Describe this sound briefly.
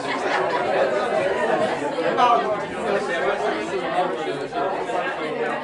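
Many people talking at once in a room.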